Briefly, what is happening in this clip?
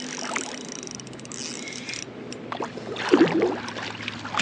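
Water splashing and sloshing as a landed salmon trout thrashes in a landing net at the water's edge.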